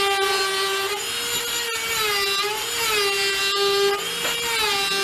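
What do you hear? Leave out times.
Dremel rotary tool whining at high speed as its cutting wheel grinds into a hard round log. The pitch sags again and again as the wheel bites under load and rises as it eases off.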